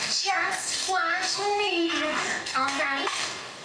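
Dishes and cutlery clinking at dinner tables, mixed with short pitched vocal calls from performers or audience.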